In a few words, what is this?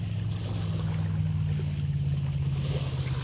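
wind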